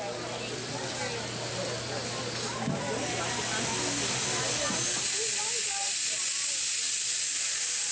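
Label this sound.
steam locomotive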